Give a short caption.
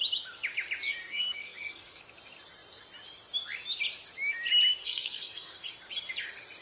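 Several small birds chirping and twittering in quick, overlapping calls, with short rapid trills now and then.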